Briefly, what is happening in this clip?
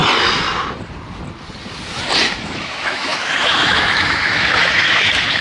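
Shallow seawater sloshing and lapping, with wind on the microphone.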